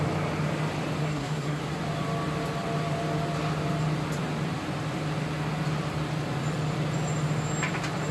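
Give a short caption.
Steady street traffic noise with a constant low hum, and a few light knocks of a meat cleaver on a flat-top griddle.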